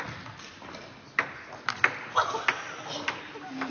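Table tennis ball being hit back and forth in a rally: sharp, hollow clicks of the celluloid ball on the bats and the table, coming at uneven intervals of about half a second to a second.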